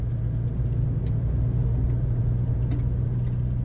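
Vehicle cabin noise while driving through a rain puddle on a dirt road: a steady engine and tyre drone, with a few brief sharp ticks.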